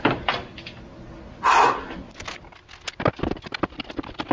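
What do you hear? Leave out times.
Irregular clicks, knocks and clunks of hands working parts inside the stripped steel door shell of a 2012 Nissan Rogue, with plastic and metal pieces knocking in the door cavity as the handle assembly is fitted.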